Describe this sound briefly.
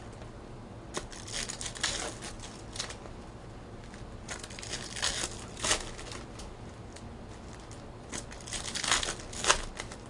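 Trading-card hobby packs being torn open and their foil wrappers crinkled while cards are handled and stacked, heard as a string of short crackly rustles.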